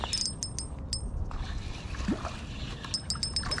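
Spinning reel being cranked to reel in a hooked fish, its mechanism giving quick thin ticks in two spells, for about the first second and a half and again near the end, over a steady low rumble.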